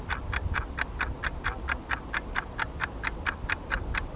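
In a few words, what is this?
ticking mechanism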